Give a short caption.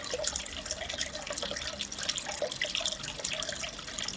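Aquarium water trickling and bubbling steadily, with many small drips and splashes.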